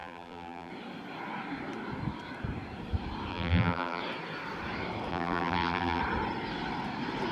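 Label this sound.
jet engine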